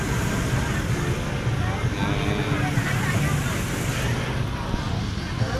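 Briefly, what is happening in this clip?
Several motor scooters running slowly in a steady low drone as they creep through a crowded open-air market lane, with a constant murmur of shoppers' voices and now and then a louder call.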